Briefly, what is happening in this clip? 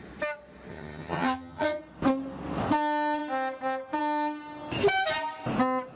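Two-tone train horns, mostly from High Speed Train (InterCity 125) power cars, sounded in many short blasts at two alternating pitches, each clip cutting abruptly into the next.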